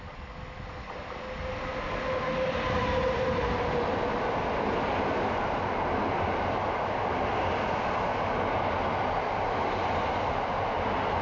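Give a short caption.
A long passenger train hauled by a Pesa Gama (EU160) electric locomotive runs past at speed, and its 13 coaches' wheels make a steady rumble and clatter on the rails.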